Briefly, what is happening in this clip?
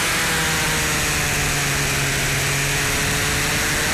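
Motorcycle engine heard from the rider's seat under loud, steady wind rush, its pitch rising and falling with the revs through a series of bends.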